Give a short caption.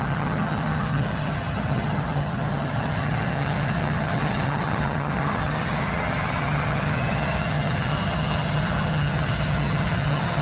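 Boeing 737's twin CFM56 turbofan engines running loud on the runway and growing slowly louder.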